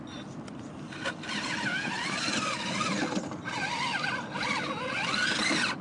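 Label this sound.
RC car motor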